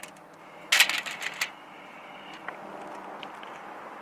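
A short burst of crinkling crackles about a second in, from the aluminium foil being pressed and shifted under the food, with a few faint clicks before and after it.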